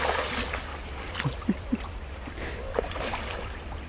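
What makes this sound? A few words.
water splashing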